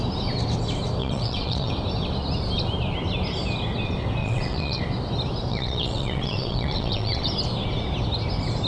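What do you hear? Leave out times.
Rainforest ambience: a continuous, dense chorus of chirping bird calls over a low steady hum.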